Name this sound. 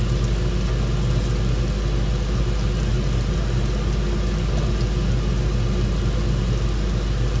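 vehicle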